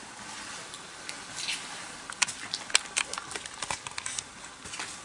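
Footsteps on a gritty, littered floor: scattered sharp clicks and crackles, bunched in the middle, over a steady faint hiss.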